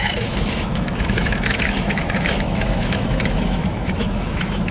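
Steady low hum of a car idling, heard inside the cabin, with close chewing and small crunches from a light, airy fried snack.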